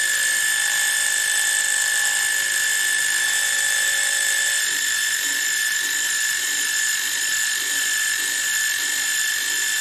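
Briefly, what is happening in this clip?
Milling machine spindle running a face mill across a cast connecting-rod cap, trimming the big-end parting face.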